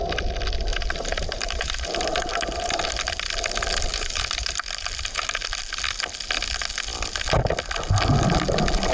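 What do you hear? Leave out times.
Underwater sound picked up by the submerged camera: a continuous dense crackle of tiny clicks.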